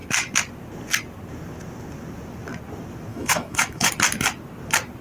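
Magnetic YJ Zhilong mini 3x3 speed cube being turned by hand: faint, quick clicks of its layers snapping into place. There is a short run of clicks at the start, a pause of about two seconds, then another run.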